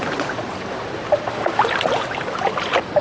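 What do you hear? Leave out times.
Water: gentle lapping with many small drips and splashes.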